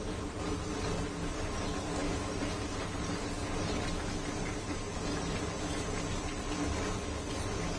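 Okra and potato curry simmering and bubbling in a wok, with a steady hum underneath.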